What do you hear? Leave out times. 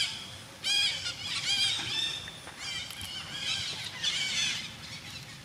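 Baby monkey squealing: a long run of high-pitched, rising-and-falling squeals in quick clusters.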